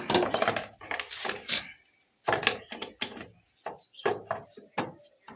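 Irregular plastic knocks, taps and rustles as a new paper air filter element is handled and pressed into a scooter's plastic air filter box, with the sharpest knock right at the start.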